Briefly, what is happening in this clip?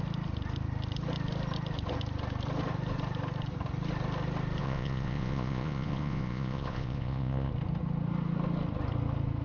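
Car engine running while driving, its pitch stepping up and down several times as the speed changes, over steady road noise.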